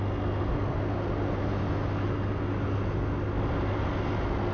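Small motor scooter's engine running at a steady drone while climbing a long uphill grade, with a constant rush of wind and road noise.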